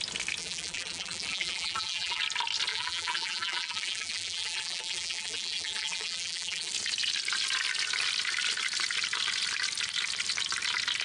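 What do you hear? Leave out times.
Deep-frying in a metal wok, with steady sizzling and crackling of hot oil around a rice-coated rat.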